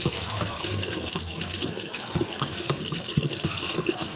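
Lassi being churned by hand with a wooden stick in a metal pot: frothy yogurt sloshing and splashing, with rapid knocks of the wood against the pot.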